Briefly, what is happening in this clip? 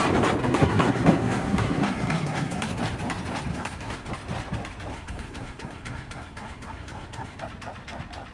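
Russian Class Ov steam locomotive working past under steam: a rapid, even beat of exhaust chuffs with hissing steam.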